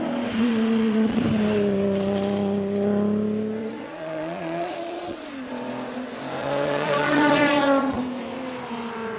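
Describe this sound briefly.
Datsun S30 Z rally car's engine running loud under hard driving, its pitch climbing through the revs and dropping again many times as it accelerates, lifts and changes gear through a run of corners.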